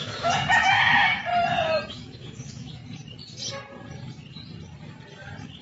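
A rooster crows once near the start, one long call lasting about a second and a half that drops in pitch at the end.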